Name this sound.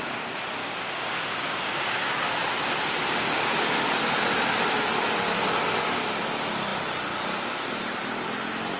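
aircraft engine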